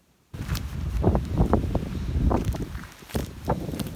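Footsteps on an icy gravel path, a series of uneven steps, with wind rumbling on the microphone; it all starts suddenly about half a second in after near silence.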